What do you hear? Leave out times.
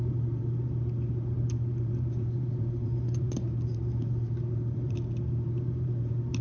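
Sharp little metal clicks and ticks of lock cylinder parts being handled and prodded with a thin pointed hand tool, a few at a time.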